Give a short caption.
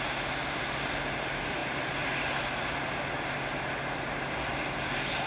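Hot air rework station blowing a steady rush of air through a large nozzle onto a phone logic board's metal shield, at 430 °C with airflow set to 40, while the shield's solder melts. A low steady hum runs under the hiss.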